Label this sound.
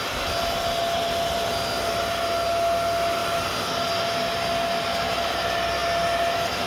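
vacuum cleaner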